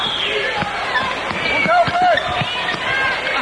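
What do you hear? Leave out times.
Basketball bouncing on a hardwood court, with several separate bounces, over arena crowd noise and voices.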